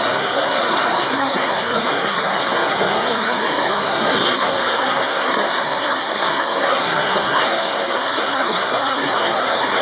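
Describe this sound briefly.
Shallow creek water running over gravel and rocks: a steady rushing and rippling, with a few brief knocks over it.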